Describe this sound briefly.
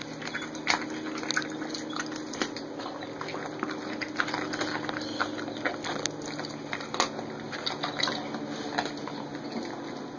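A large dog chewing and crunching raw meat and bone, with irregular sharp crunches and clicks throughout.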